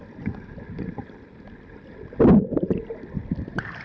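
Muffled underwater water noise around a submerged camera, with a loud low gurgling burst of bubbles about two and a half seconds in. Near the end the camera breaks the surface and the brighter sound of lapping, splashing water returns.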